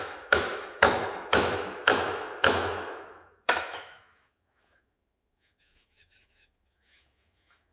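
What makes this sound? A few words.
wood knocking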